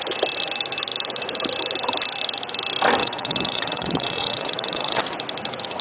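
Boat motor running steadily under wind and water noise, with a sharp knock about three seconds in and a smaller one about five seconds in.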